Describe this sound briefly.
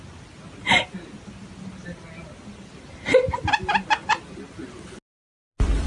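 White-bellied caique giving one short high call.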